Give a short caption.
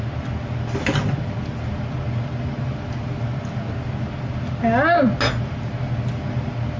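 A few light clinks of a metal spoon and dishes over a steady low kitchen hum.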